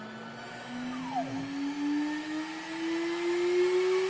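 Air-cooled 2.2 kW high-speed spindle motor of a CNC lock-routing machine spinning up, its whine rising steadily in pitch and growing louder as it ramps toward its full 24,000 rpm. A brief falling sweep about a second in.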